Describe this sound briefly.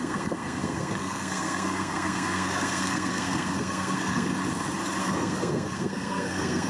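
Kubota DC70 Plus rice combine harvester running steadily while it harvests, a constant engine drone with machinery noise.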